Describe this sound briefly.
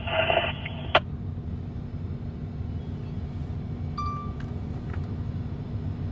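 Fire department radio.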